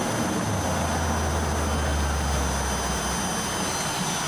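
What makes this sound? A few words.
drill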